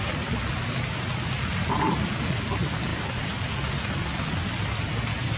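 Steady rain falling, with one short high squeak about two seconds in.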